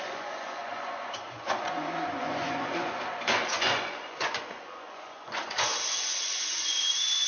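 Tyre changer machine mounting a new tyre onto a steel wheel: the turntable motor runs with several metal clanks. About five seconds in comes a loud, steady hiss of air for about three seconds, fading near the end.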